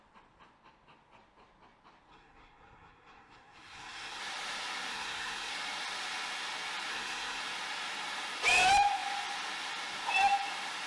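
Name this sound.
steam locomotive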